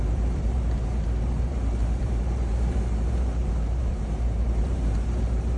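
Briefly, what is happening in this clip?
Steady low rumble of engine and road noise inside the cab of a truck cruising on a highway.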